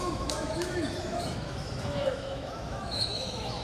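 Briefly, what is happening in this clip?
Basketball dribbled on a hardwood gym floor, repeated sharp bounces echoing in a large hall, over the talk and shouts of players and spectators, with a couple of brief high squeaks that sound like sneakers on the court.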